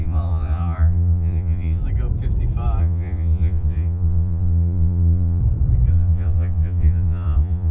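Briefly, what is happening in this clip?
Steady low road and tyre rumble inside a Tesla's cabin cruising at about 55 mph, with no engine note. Stretches of quiet, indistinct talk come and go over it.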